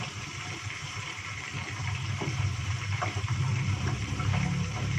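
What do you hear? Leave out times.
Whole pigeons frying in hot oil in a pot with a glass lid: a steady sizzle with scattered small pops.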